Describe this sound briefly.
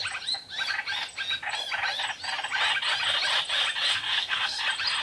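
Small songbirds calling in dense, rapid, continuous chirps.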